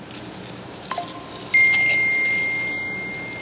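Two chime-like tones: a short lower one about a second in, then a higher, louder one that starts sharply and rings on, slowly fading.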